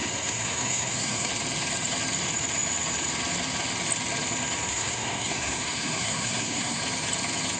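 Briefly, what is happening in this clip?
Hardinge DV-59 lathe running steadily while a twist drill bores into a spinning grade 5 titanium bar under flood coolant.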